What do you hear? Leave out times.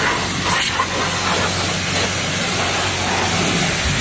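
High-pressure wand at a self-serve car wash spraying water, a continuous hiss with a steady low hum beneath it.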